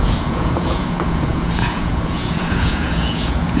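A few faint light clicks of bamboo puzzle sticks being slid and handled, over a steady low background rumble.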